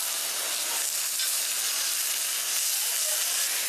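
Rolled slices of meat sizzling on a hot cast-iron griddle, with a steady loud hiss as the meat is flamed with a torch.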